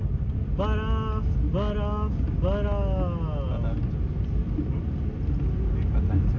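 Steady low rumble of a car driving on a wet road, heard from inside the cabin. In the first half a voice holds a few long, falling sung notes.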